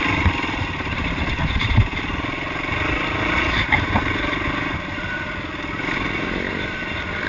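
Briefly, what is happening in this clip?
Yamaha dirt bike engine running at low, varying throttle, its pitch rising and falling as it is ridden over a rough trail. Sharp knocks and rattles from the bike jolting over the ground cut in now and then.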